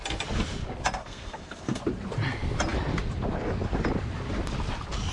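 Wind buffeting the microphone on an open fishing boat at sea, a constant low rumble, with several sharp knocks as the landed jewfish and the landing net are handled on the deck.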